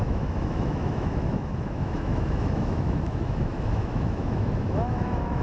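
Steady wind rush buffeting the microphone of a Honda CB300 motorcycle's camera at riding speed, with the bike's single-cylinder engine and tyre noise running underneath.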